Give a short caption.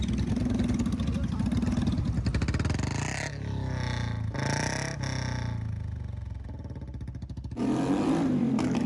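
A mini tractor's engine running steadily.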